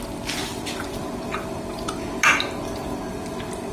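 Raw marinated chicken pieces being mixed in a glass dish: faint wet squishing, with one sharp click about two seconds in.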